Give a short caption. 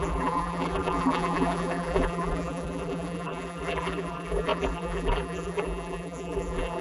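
A bicycle rolling along a concrete sidewalk, heard from a camera mounted on the bike: a steady rumble of tyres and road with many small clicks and rattles, and a few sharper knocks, as it runs over the cracks and joints in the pavement.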